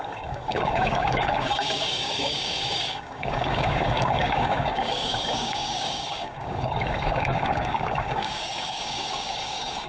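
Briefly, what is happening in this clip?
Scuba diver breathing through an open-circuit regulator underwater: a hissing inhale.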